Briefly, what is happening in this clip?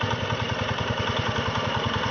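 Two-wheel hand tractor's single-cylinder diesel engine running steadily with a fast, even chugging while it ploughs a flooded rice paddy.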